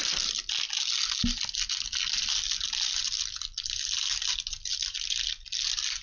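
Plastic wrapping on trading card packs being torn and crinkled open in quick bursts, with one brief soft thump about one and a half seconds in. The crinkling stops shortly before the end.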